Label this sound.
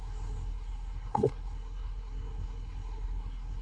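car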